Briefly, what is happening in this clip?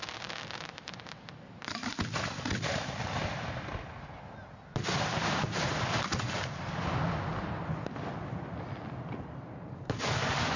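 Aerial fireworks shells bursting overhead.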